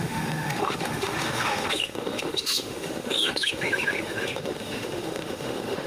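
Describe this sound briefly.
Outdoor wood-fire cooking sounds: a steady crackle and hiss from the burning fire, with sharp clinks of steel pots, lids and a ladle.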